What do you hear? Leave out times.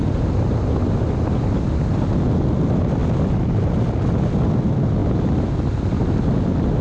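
Loud, steady rush of airflow buffeting the microphone of a camera mounted on a hang glider in flight.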